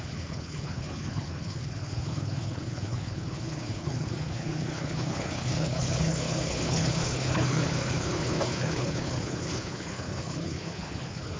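Motor vehicle noise: a low engine rumble that grows louder toward the middle and then fades, as of a vehicle passing, over a steady high hiss.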